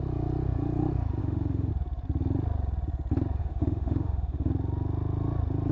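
Honda Monkey 125's single-cylinder four-stroke engine idling close up, its note dipping and picking up again a few times.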